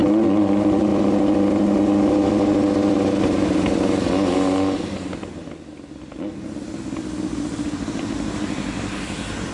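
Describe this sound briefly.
Yamaha R1 sportbike's inline-four engine running under way, its pitch rising and falling with the throttle. It fades for a while.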